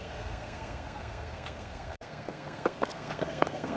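Steady field-microphone ambience of an empty cricket ground, then, after a cut, a sharp crack of a cricket bat striking the ball about three and a half seconds in, with a lighter knock just before it.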